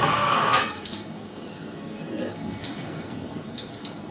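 Spray rinse hissing with a steady tone, cutting off suddenly about a second in. Then a few light clinks and knocks as the lifting straps are handled against the aluminium engine block in the rinse tank.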